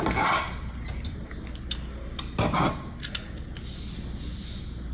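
Small plastic Lego bricks being handled and clicked together, with scattered light clicks and two short louder rustles, about half a second and two and a half seconds in.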